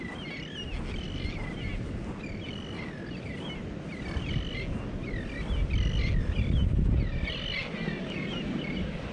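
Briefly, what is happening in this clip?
Many birds chirping and calling steadily, a dense chorus of short high calls.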